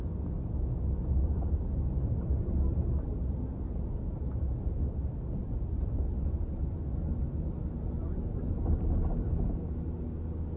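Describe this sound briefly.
Car engine and tyre noise heard from inside the cabin while driving: a steady low rumble with a faint engine hum, swelling slightly now and then.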